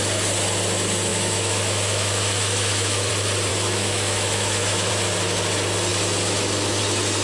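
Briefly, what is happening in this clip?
Wood-Mizer portable band sawmill running steadily, its engine droning as the band blade saws a board off a squared log.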